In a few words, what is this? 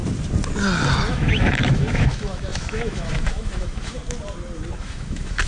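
footsteps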